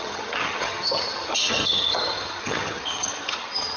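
Basketball bouncing on an indoor court, several separate bounces, with short high squeaks of sneakers on the floor in between.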